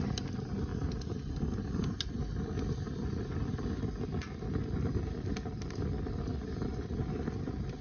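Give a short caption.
Wood fire burning in a steel smoker firebox made from an old propane tank: a steady low rumble of the flames with scattered sharp crackles and pops from the burning logs.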